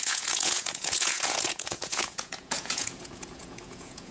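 Foil Yu-Gi-Oh booster pack wrapper crinkling and tearing as it is ripped open by hand, dying down to a few faint rustles and clicks about three seconds in.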